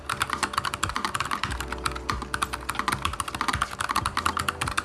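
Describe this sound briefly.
Continuous fast typing on a NuPhy Air75 low-profile keyboard with stock, unlubricated Gateron Red low-profile linear switches: a dense, steady stream of key clacks.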